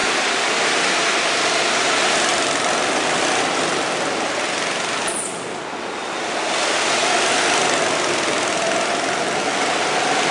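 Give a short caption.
Go-kart engines running as several karts lap the track, their note rising and falling as they accelerate and pass.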